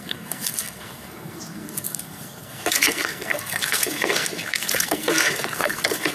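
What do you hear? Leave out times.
Wooden ladle stirring an aluminium pot of water with fish and papaya chunks, knocking against the pot and sloshing the water.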